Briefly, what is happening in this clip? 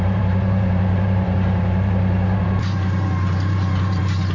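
Tractor engine running steadily at working speed, heard close up from an Oliver 1650 pulling a hay rake. The engine note changes abruptly several times.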